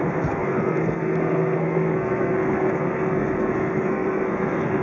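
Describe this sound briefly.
Airbus A319 jet engine and airflow noise heard inside the cabin.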